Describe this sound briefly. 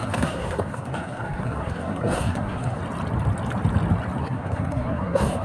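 Water splashing and lapping from a swimmer's strokes in open water cut through ice, over a steady low rumble.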